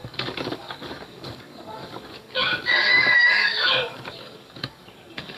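A rooster crows once, a call of about a second and a half in the middle, the loudest sound. Around it come faint, scattered clicks of charcoal pieces being fitted into a wooden orchid basket.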